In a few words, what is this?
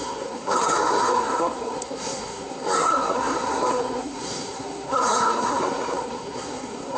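breathing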